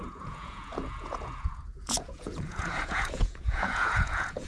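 Conventional fishing reel being cranked in short bursts of winding noise, over a steady low rumble of wind and boat noise; a sharp click about two seconds in.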